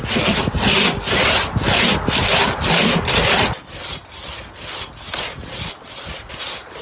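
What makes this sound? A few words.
crosscut saw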